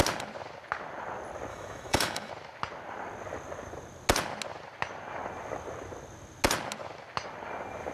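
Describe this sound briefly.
Single rifle shots from a Fulton Armory M16A2-pattern AR-15 firing .223 55-grain rounds.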